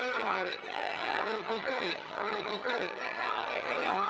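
Men's voices talking continuously, with crowd chatter behind.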